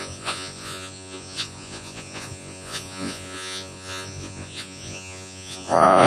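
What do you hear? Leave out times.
Eating by hand close to the microphone: small wet clicks of chewing and fingers working rice.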